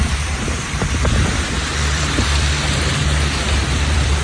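Motorboat engine running steadily in a low drone, with wind buffeting the microphone.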